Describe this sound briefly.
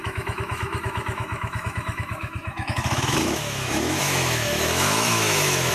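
Jialing 125 cc single-cylinder air-cooled engine of a Star X125III motorcycle idling steadily with even firing pulses while being soaked with water.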